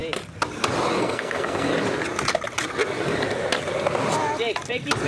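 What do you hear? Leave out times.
Urethane skateboard wheels rolling on a concrete ramp, with sharp clacks of the board and trucks hitting the coping and surface several times along the way.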